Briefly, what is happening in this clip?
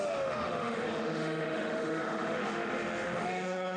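Several 15 hp outboard motors on racing boats running at high revs, their overlapping engine tones at different pitches, some rising and falling as boats pass.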